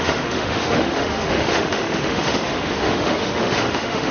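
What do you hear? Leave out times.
New York City Subway M train running alongside an elevated platform: a steady rumble of steel wheels on rail with repeated clickety-clack from the rail joints.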